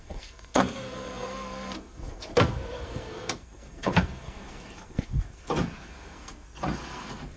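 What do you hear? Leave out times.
Electric power window motors of a 1998 Subaru Impreza wagon moving the door glass in short runs with a steady whine, with sharp clicks between runs. The newly wired windows are working.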